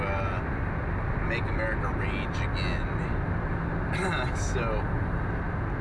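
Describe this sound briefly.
Steady low rumble of road and engine noise inside a moving car, with short snatches of voice throughout.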